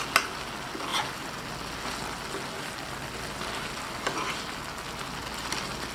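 Shrimp in a shallow sauce sizzling and bubbling steadily in a small pan on an electric hot plate. A metal spoon stirs them, clicking against the pan a few times.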